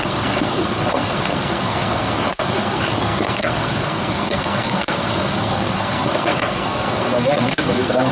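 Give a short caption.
Kitchen knife cutting vegetables on a wooden chopping board.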